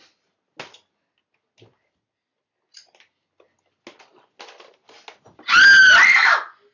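A child's loud, high-pitched scream lasting about a second, rising at the end, about five and a half seconds in. Before it come scattered knocks and scuffling from rough play; after it, giggling and laughter.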